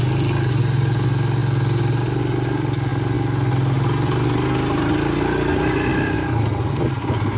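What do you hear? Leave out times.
Royal Enfield Himalayan's 411 cc single-cylinder engine running steadily under way on the move, heard from the rider's seat.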